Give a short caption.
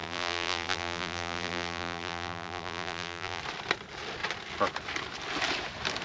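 Leaves rustling and crackling, with sharp snaps scattered through, as leafy greens such as collards are picked and handled by hand.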